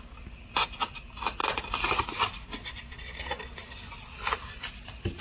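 A paper sticker sheet being handled as a sticker is peeled off: faint rustling and crinkling with scattered light clicks and taps, busiest a second or two in, then a couple of sharper ticks near the end.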